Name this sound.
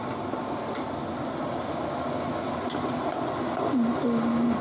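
simmering pot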